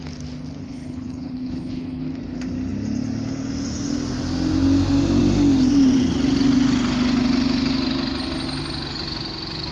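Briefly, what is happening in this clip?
Alexander Dennis Enviro200 Dart single-deck diesel bus pulling away from a stop.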